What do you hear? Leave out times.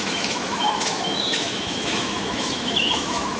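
Short, high chirping animal calls scattered over a steady outdoor background hiss, with a few faint clicks.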